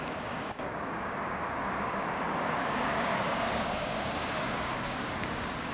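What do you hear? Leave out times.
Road traffic noise rises and falls.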